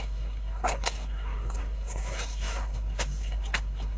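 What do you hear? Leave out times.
Close-miked biting and chewing of a whole cooked squid, with many short mouth clicks throughout, over a steady low hum.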